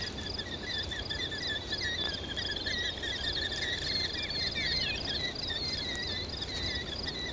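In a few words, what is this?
animal chorus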